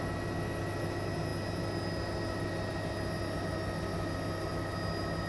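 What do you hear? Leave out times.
Bell 206 JetRanger helicopter heard from inside its cabin: steady rotor and engine noise with a high turbine whine, during the approach to land.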